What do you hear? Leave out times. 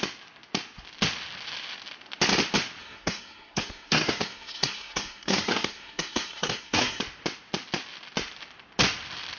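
Fireworks display.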